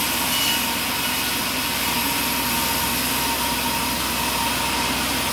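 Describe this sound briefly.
Large vertical band sawmill running steadily: a constant mechanical hum and whine from the band blade and its drive over a broad noise.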